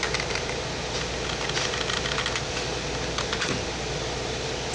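Computer keyboard typing: scattered keystrokes in short runs, the loudest cluster a little before three and a half seconds in, over a faint steady hum.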